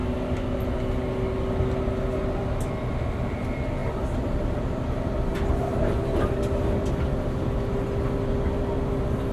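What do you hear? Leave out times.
Running sound heard inside a 189-series EMU motor car (MoHa 189-20): a steady rumble of wheels on rail, with the even hum of its MT54 DC traction motors and gearing as the train holds a steady speed.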